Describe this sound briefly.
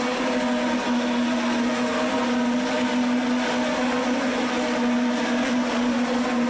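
Race-track grandstand sound: IndyCar engines on the circuit mixed with spectator chatter.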